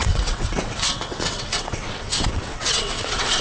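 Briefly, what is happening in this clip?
Goats bleating.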